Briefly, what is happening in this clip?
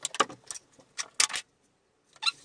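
Irregular clicks and light knocks of a steel tape measure and pencil being handled and set down on a plywood sheet, a few of the clicks with a faint metallic ring.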